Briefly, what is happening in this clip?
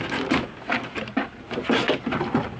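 A cardboard shipping box being opened by hand: packing tape and plastic wrap torn and crinkled, cardboard flaps scraped and knocked, with many sharp clicks.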